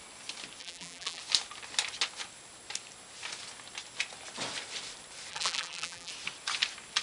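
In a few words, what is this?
puppy claws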